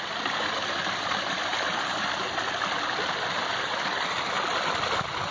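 A steady rushing noise of moving water, even and unbroken.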